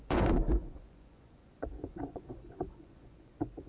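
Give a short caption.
Underwater sounds from a spearfisher's camera.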